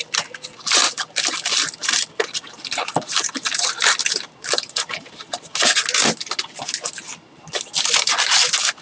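Plastic wrapping being crinkled and torn in irregular short rustles.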